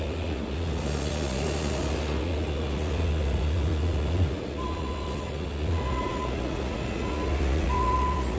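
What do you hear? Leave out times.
Bobcat T650 compact track loader's diesel engine running as the machine manoeuvres on its tracks, the engine note shifting up and down.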